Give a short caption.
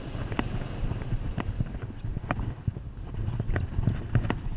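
Handling noise from an angler reeling in on a conventional surf rod and Penn Squidder reel: irregular small clicks and knocks over a low rumble of surf and wind on the microphone.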